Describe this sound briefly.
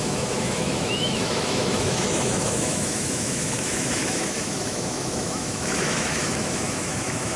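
Ocean surf.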